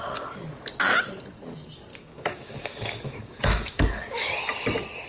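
A child coughing and breathing hard through the mouth from the heat of very spicy noodles, with a few sharp knocks on the table.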